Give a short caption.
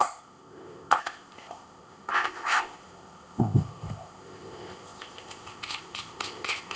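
Plastic clicks and scrapes from handling the pistol grip of a Braun Nizo 561 Macro Super 8 camera as its battery holder is worked out of the grip.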